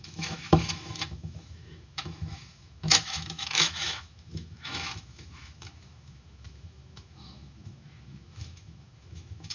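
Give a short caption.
Hands working a lump of play dough, with soft rubbing, scraping and light knocks of hands and dough against a tabletop, coming in short clusters.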